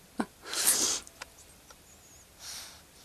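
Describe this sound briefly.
Small dog waking up.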